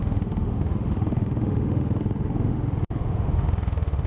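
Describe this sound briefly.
Motorcycle engine running while riding, heard close up over road and wind noise, its note changing with the throttle.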